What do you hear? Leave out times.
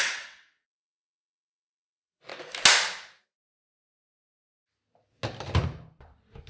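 Hard-plastic clicks of a Dyson V8 cordless vacuum being assembled: two light ticks.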